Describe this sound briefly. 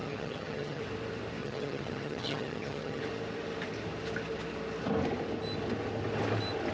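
Suzuki outboard motor idling steadily with a low hum and a constant tone.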